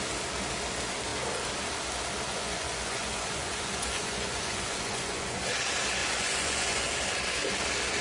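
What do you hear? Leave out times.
Vegetables sizzling steadily in a hot stainless steel pan.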